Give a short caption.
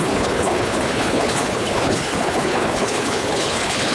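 Freight train cars rolling past close by: a steady, loud clatter and rumble of steel wheels on the rails that does not let up.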